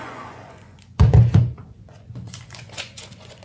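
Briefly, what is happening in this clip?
Electric hand mixer whisking cream in a glass bowl, its motor running steadily.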